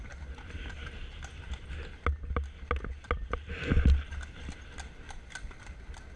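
Horse hooves clip-clopping on cobblestones: a steady run of light strikes, with a few much louder, close strikes from about two to four seconds in, the last the loudest.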